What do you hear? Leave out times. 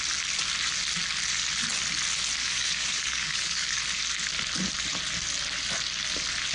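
Sliced kielbasa frying in bacon grease at medium-low heat, a steady, even sizzle.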